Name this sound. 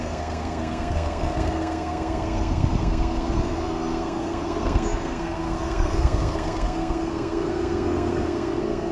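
chainsaw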